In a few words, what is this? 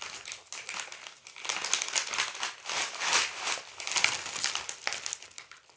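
chip bag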